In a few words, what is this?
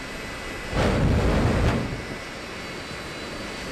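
jet engine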